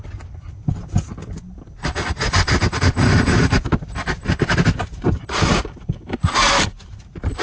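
Scraping, rubbing and knocking of pine framing pieces as they are worked into place against the camper's wall. A dense flurry of scratchy clicks starts about one and a half seconds in, followed by two short, harsher scrapes near the end.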